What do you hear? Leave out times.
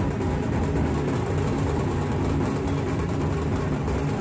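Loud, steady din of a packed festival crowd, with a continuous low rumble underneath.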